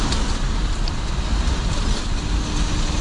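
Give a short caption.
1970 Pontiac GTO Ram Air IV's 400 cubic-inch V8 heard from inside the cabin under way, its pitch climbing again and again as the car accelerates, over steady road noise.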